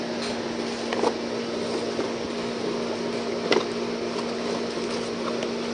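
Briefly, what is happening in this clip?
Steady room hum with one even tone, and a few faint taps and handling sounds as a cardboard mailer box is touched and its lid lifted by hand.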